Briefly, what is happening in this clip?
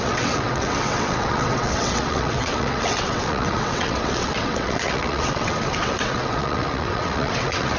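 A sheet of paper being folded and creased by hand into a paper airplane.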